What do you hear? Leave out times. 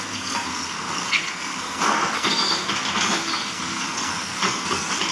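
Hyundai crawler excavator's diesel engine running steadily as the bucket digs and scrapes through rubble and soil, with occasional sharp knocks of the bucket and its linkage.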